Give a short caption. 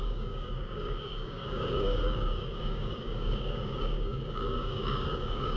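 Yamaha YZ250 motocross bike's engine running under way on a dirt track, rising and falling in pitch with the throttle, heard from the rider's camera over heavy wind rumble.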